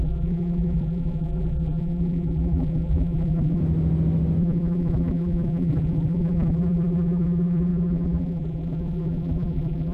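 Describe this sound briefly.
Mercedes-Benz Citaro O530 LE bus's 12-litre OM457hLA six-cylinder diesel heard from inside the cabin while driving.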